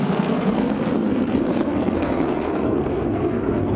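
Belgian Air Force F-16's single turbofan engine, a loud steady jet roar with a slow, sweeping shift in its tone as the fighter flies its display.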